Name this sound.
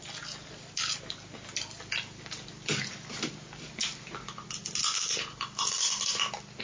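crab shell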